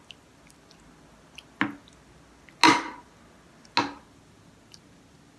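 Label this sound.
ladle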